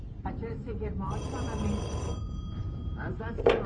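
Desk telephone bell ringing once for about a second, its tone dying away over the next second. Voices are heard around it, and there is a short loud sound near the end.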